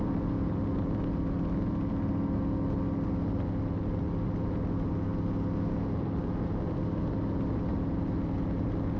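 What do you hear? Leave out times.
Paramotor engine running at constant throttle: a loud, continuous drone that stays at the same pitch throughout.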